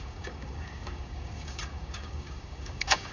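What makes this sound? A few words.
clicks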